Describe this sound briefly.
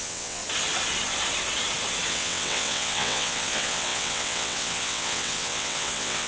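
Steady rushing of a waterfall of about 15 m falling into a pool.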